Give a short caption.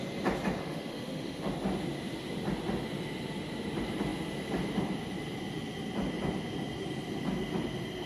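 Stockholm metro train pulling into an underground station and braking.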